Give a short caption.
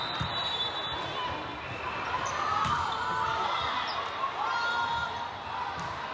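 Indoor volleyball play in a large reverberant gym: repeated sharp ball contacts and footwork on the hardwood court under a steady hubbub of player and spectator voices.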